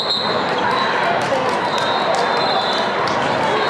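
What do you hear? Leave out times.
A basketball bouncing on a hardwood court, with many short knocks over steady crowd noise, and voices calling out across a large, reverberant hall.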